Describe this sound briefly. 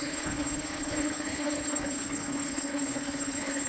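Motors and propellers of a 250-size FPV racing quadcopter whining steadily, heard from the camera mounted on the quad.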